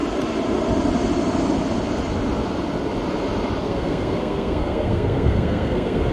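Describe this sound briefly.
AirAsia Airbus A320-216's CFM56 jet engines at takeoff power as the airliner climbs out past the spotter.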